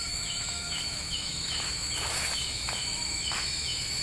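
Night insects: a cricket chirping evenly, about two and a half short chirps a second, over a continuous high insect drone. A few footsteps scuff on the ground about halfway through.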